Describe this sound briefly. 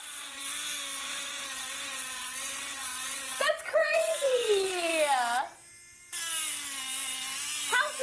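Battery-powered Engrave-It Pro engraving pen buzzing steadily, a sound like a drill, as its tip scratches into the lid of a tin can.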